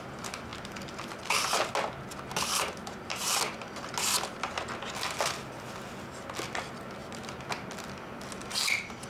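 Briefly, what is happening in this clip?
Flat reed lashing being threaded through a reed basket's weave and pulled tight around the rim, giving irregular short rustles, creaks and clicks.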